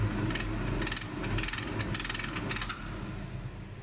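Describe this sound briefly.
A motorcycle rim spinning-forming machine running as its rollers shape a steel rim.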